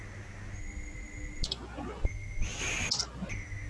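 A few sharp computer keyboard and mouse clicks over a faint steady electrical hum, with a short hiss a little after halfway.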